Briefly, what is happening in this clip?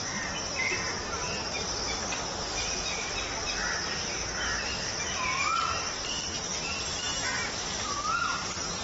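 Birds calling over a steady high insect drone.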